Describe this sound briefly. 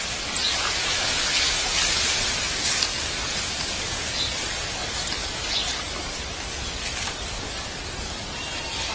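Outdoor nature ambience: a steady rushing hiss with occasional short bird chirps.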